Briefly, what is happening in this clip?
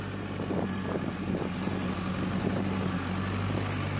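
Diesel engine of a 1992 Case 580 Super K backhoe, a Case 4-390 four-cylinder, running as the machine drives past.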